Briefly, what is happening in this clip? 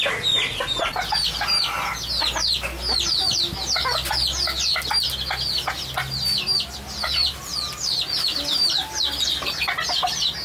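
Chickens calling: a dense, continuous run of short, falling chirps.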